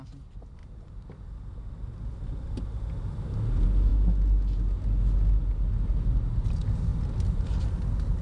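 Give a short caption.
Car interior noise from a moving car.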